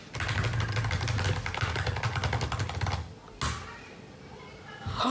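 Fast typing on a MacBook laptop keyboard, a quick run of key clicks lasting about three seconds, followed by a single sharper click.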